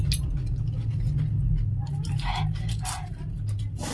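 Crisp fuchka (pani puri) shells crunching as they are chewed and cracked open, several short separate crunches over a steady low hum.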